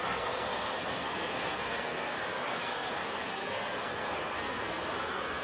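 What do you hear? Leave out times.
Freight train hauled by an electric locomotive passing close at speed.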